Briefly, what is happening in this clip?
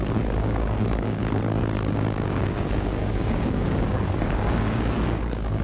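Small multirotor drone's propellers buzzing, their pitch wavering, under heavy wind rumble on the microphone.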